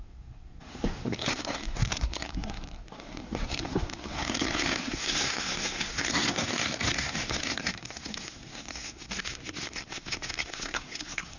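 Dry groundbait poured from a plastic packet into a collapsible bucket: the packet crinkles and the crumbly mix trickles and hisses in, loudest in the middle. Near the end, light splashing as a hand reaches into the lake water beside the bucket to wet the mix.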